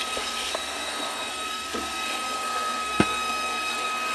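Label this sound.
shop vacuum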